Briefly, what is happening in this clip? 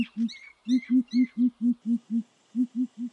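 Greater coucal (crow pheasant) calling.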